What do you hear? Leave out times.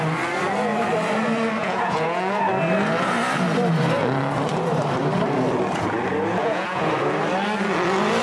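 Drift cars' engines revving hard, their pitch repeatedly rising and falling as the cars slide through the corners, with tyres squealing on the track.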